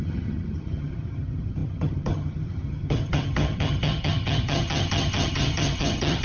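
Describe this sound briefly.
Hammer tapping small nails through a bookcase's cardboard back panel into the wooden frame. A couple of taps come first.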